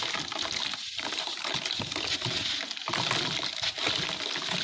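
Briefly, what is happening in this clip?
Dry sand-and-cement chunks crushed and crumbled by hand into a tub of water: continuous gritty crackling with many sharp snaps, along with splashing and sloshing as pieces and powder drop into the water.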